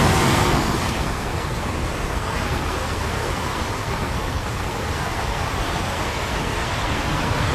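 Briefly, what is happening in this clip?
Ocean surf on a sandy beach.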